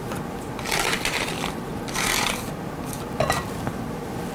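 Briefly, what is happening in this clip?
A few faint, short scrapes of a flat scraper card sweeping leftover cinnamon powder across the plastic body plate of a manual capsule filling machine.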